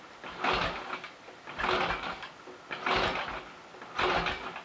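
1930 Royal Enfield Model K 1000 cc V-twin being turned over repeatedly to start it, about one stroke a second, each stroke a short rushing scrape. The engine does not fire; the owner suspects the ignition timing.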